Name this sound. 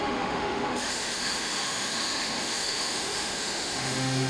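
machinery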